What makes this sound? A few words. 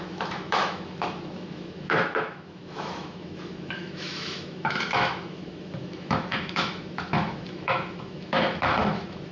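mixing bowl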